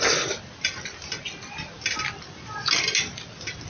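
Two people eating rice and curry by hand from steel plates: irregular chewing, smacking and sharp little clicks, the loudest clicks about three seconds in and near the end.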